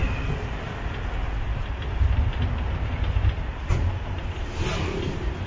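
A tuk tuk driving along a road: a steady low rumble of engine and road noise with a haze of wind and traffic. A few brief knocks or rattles come about one and a half, three and a half and four and a half seconds in.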